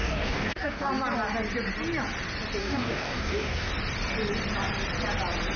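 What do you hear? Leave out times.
People talking nearby, not close to the microphone, over a steady outdoor hiss.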